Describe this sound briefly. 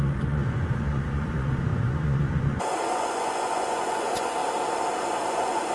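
Steady background hiss with no distinct events.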